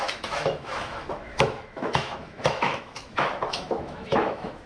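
Heavy cleaver chopping a golden trevally on a thick wooden chopping block: a run of sharp chops and knocks, a little over two a second at uneven spacing, each with a short ring.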